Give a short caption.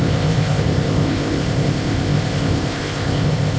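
A boat's engine running steadily under way, a constant low drone over a steady hiss.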